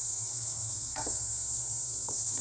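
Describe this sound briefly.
Diced onion and garlic sizzling in annatto oil in a stainless steel wok, a steady hiss. A wooden spatula stirs through them, knocking and scraping against the pan at irregular moments.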